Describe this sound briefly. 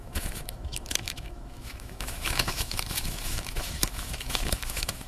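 US paper banknotes handled close to the microphone: crisp rustling and flicking as a thick stack of bills is fanned and riffled.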